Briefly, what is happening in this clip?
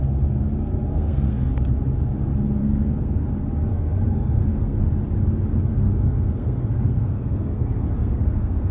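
Steady road and engine rumble inside the cabin of a moving Hyundai SUV cruising along a road, with a low hum under the tyre noise.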